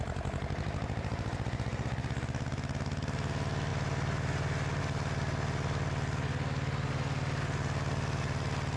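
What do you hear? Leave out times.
Ursus C-335 tractor's two-cylinder diesel engine pulling a disc harrow.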